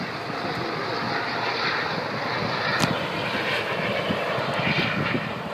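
Eurocopter rescue helicopter in flight some way off: a steady hum of rotor and turbine.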